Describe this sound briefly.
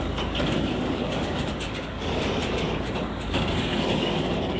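Diesel locomotive engine running with a steady low drone as it hauls a freight train of sliding-wall boxcars.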